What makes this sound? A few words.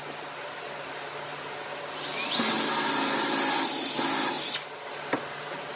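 cordless drill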